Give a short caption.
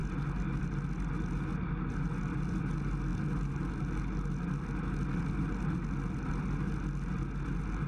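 Steady, loud wind rush on the microphone of a camera riding on a road bicycle at about 27 mph, heaviest in the low rumble.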